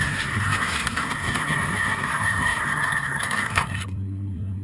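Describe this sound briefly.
Refrigerator's freezer compartment running with a steady low hum.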